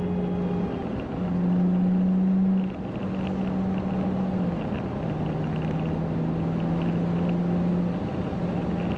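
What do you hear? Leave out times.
BMW E36 M3's straight-six with a UUC Corsa exhaust accelerating hard.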